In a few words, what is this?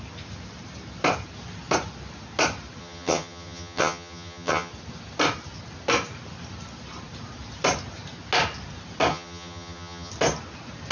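tool strikes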